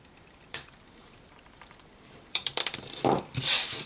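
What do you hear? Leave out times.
Side cutters snipping the support struts off a 3D-printed resin ejection seat. About six separate sharp snips are heard.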